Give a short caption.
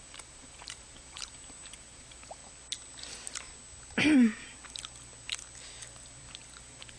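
Close-miked eating of army stew: chewing, with many small wet mouth and spoon clicks.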